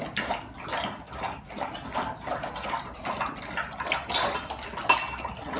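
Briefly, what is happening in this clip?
Dogs eating from stainless steel bowls.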